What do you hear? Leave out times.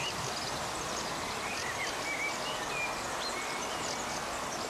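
Small birds chirping again and again over the low rumble of an electric train running away into the distance, the rumble fading slowly.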